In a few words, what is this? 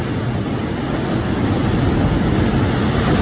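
ocean waves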